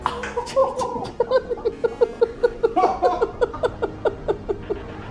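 A man laughing helplessly: a long run of quick, high-pitched, evenly spaced gasping pulses, about five a second, tailing off near the end.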